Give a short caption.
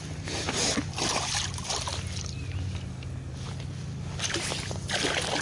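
Water sloshing and splashing at the bank as a small pike is landed by hand, with clothing rustling and a steady low wind rumble on the microphone.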